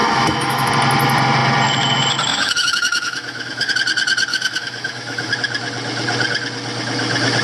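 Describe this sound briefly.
A 1.5-inch hole saw in a milling machine spindle, run slowly in low gear, cutting through quarter-inch steel plate: a continuous grinding, scraping cut over the steady hum of the mill's motor.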